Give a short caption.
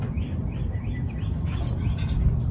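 Young chicks peeping softly.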